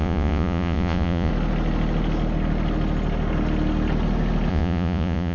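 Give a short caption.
Compact farm tractor's engine running steadily while pushing a vehicle with its front loader.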